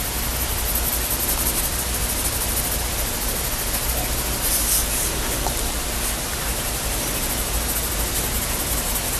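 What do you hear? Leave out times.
Graphite pencil scratching on sketchbook paper in hatching strokes as a drawing is shaded, over a steady hiss.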